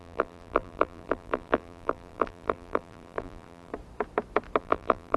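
Kitchen knife chopping boiled egg on a plastic cutting board: quick sharp knocks of the blade striking the board, about three to four a second, with a brief pause about halfway through.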